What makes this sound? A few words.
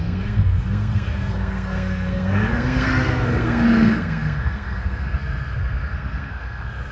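snowmobile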